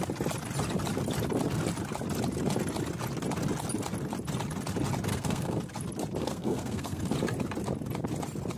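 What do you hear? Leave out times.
A harness horse's hooves clip-clopping steadily on a paved road as it pulls a cart.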